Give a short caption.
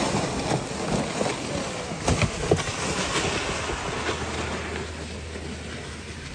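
Gear sleds dragged over snowy lake ice, with footsteps on the snow: a steady gritty scraping hiss, with a few sharp clicks and knocks.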